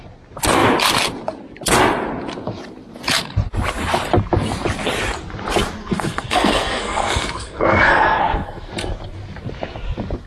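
Sharp knocks and clatter of gear being handled against a plastic kayak hull, several loud ones in the first two seconds and lighter rattles after. A short stretch of noise near the eight-second mark comes as a thrown grapnel line pays out and lands in the water.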